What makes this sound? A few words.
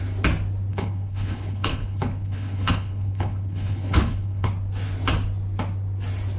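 knife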